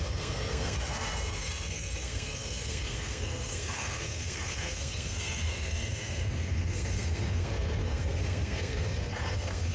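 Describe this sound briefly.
Union Pacific double-stack intermodal train's container-laden well cars rolling past on the rails: a steady, loud low rumble of steel wheels on track with a hissing wash of noise over it.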